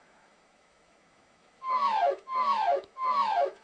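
Microsoft Excel's Classic feedback sound scheme: a short falling tone that glides down in pitch, played three times about 0.7 seconds apart starting about two seconds in, with a fourth beginning at the end, each confirming an edit to the worksheet.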